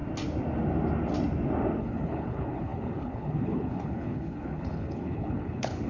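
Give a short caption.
A steady low rumble, with a few sharp clicks of a ceremonial guard's metal-tapped heels striking the stone plaza as he marches and halts.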